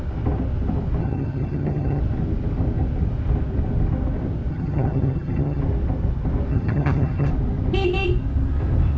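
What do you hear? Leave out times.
Open-top Moke car driving: a steady rumble of engine, tyres and wind on the microphone.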